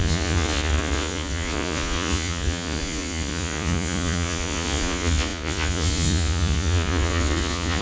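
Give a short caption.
Mountain bike riding down a dirt trail: a continuous rush of tyre and trail noise, heaviest in the lows, with many small knocks and clicks as the bike rattles over bumps.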